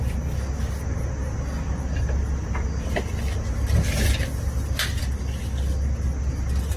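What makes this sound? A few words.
insects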